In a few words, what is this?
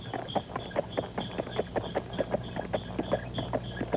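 horse hooves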